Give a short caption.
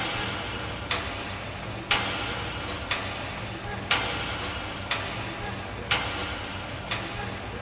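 Night ambience of crickets chirping steadily.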